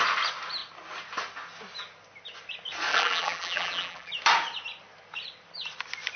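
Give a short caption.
Broiler chicks peeping, with many short falling cheeps throughout.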